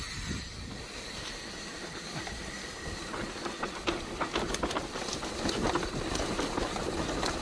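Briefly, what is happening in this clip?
Hardtail mountain bike rattling and clattering down a rough dirt trail: chain slap, frame and tyre knocks over roots and ruts, and wind rushing past the mic.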